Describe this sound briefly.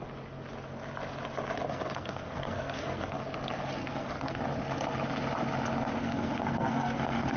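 Compact SUV driving slowly on a loose gravel road: tyres crunching and popping over the stones, with the engine's low steady hum underneath.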